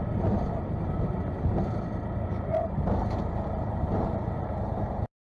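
Cabin noise of a single-engine light aircraft's piston engine at idle while the plane rolls out on the runway after landing, with a few knocks from the wheels on the pavement. The sound cuts off suddenly near the end.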